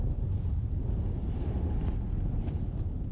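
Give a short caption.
Wind buffeting the microphone in a steady low rumble.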